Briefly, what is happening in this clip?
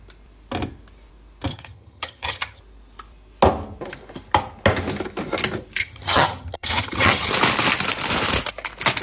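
Fruit and vegetables being set into clear plastic fridge organizer bins: a run of light knocks and taps of produce against plastic.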